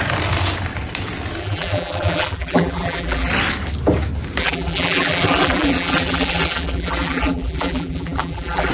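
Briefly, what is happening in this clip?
Compressed-air spray gun with a gravity-feed cup spraying finish, a steady hiss broken by a few brief pauses of the trigger.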